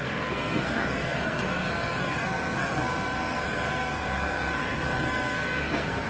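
Electric animal hair clippers running with a steady buzz and a fixed high whine, shaving the fur from a cat's belly and groin.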